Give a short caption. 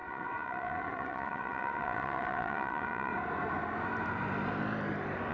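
Two-tone siren of a Volvo XC40 rapid-responder ambulance, alternating between a high and a low tone, over city traffic.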